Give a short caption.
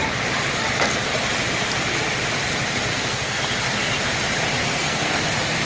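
Steady wash of floodwater running across a flooded street, mixed with wind on the microphone.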